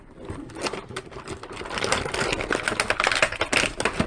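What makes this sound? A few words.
plastic packaging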